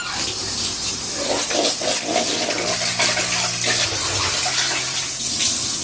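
Water running from a kitchen tap into a stainless-steel sink, splashing as a clear plastic container is rinsed under the stream. A low steady hum sits underneath.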